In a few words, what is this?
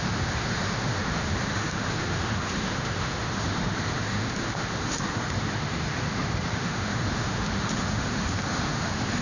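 stream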